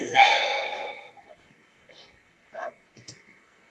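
A drawn-out spoken word trails off in the first second, then a few short, soft clicks of a computer mouse, about half a second apart, as a chart symbol is selected.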